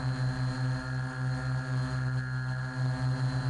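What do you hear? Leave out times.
Quadcopter's electric motors and propellers humming steadily, picked up close by the onboard camera, with a thin high whine above and a rapid wavering in level.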